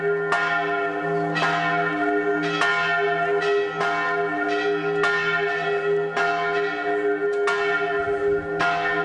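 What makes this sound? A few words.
church bell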